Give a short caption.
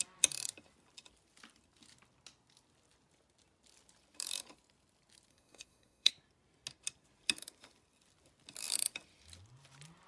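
Socket ratchet clicking in several short quick runs as bolts on the clutch cover are run in and tightened.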